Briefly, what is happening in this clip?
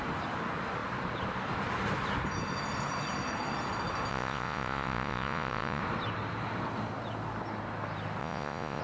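Electric streetcar approaching along street tracks amid steady city traffic noise.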